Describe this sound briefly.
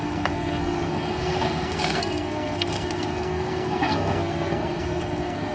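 Doosan crawler excavator's diesel engine running steadily, its pitch wavering as the hydraulics work, with rocks and gravel crashing into a steel tipper-truck bed several times as the bucket is dumped.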